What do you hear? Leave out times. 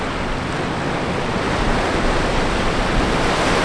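Small ocean waves breaking between rocks and washing up a sandy beach, the surf swelling and ebbing in several surges.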